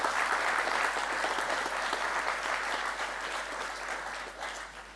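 Audience applauding at the end of a talk, many hands clapping, dying away near the end.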